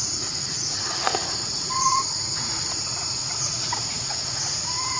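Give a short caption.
Outdoor natural ambience: a steady high-pitched drone throughout.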